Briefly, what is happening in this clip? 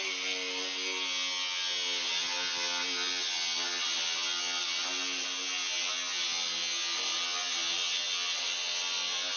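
Cordless Milwaukee angle grinder with a thin cut-off disc running and cutting into the rusted steel of a 1965 VW Beetle's front axle beam: a steady motor whine over the high hiss of the disc on metal.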